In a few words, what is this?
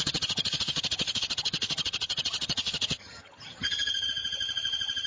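songbird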